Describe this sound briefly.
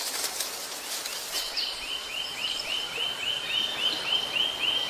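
Rainforest ambience.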